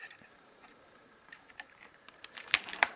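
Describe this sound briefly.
Knife cutting packing tape along the edge of a cardboard box: scattered scrapes and clicks.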